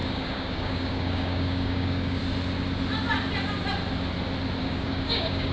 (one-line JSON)
{"title": "Yuli Station, Yuli Township - At the station", "date": "2014-10-09 18:22:00", "description": "At the station, From the station hall, Walked into the station platform, Then go into the car", "latitude": "23.33", "longitude": "121.31", "altitude": "137", "timezone": "Asia/Taipei"}